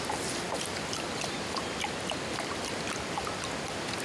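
Water poured from a plastic bottle onto rice in an aluminium kama rice pot, with small irregular splashes and glugs, over the steady rush of a mountain stream.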